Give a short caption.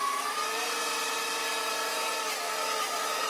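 Firewood processors at work: a steady machine drone with a saw bar cutting through logs.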